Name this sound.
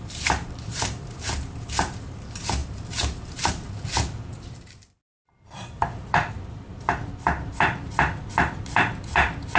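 knife chopping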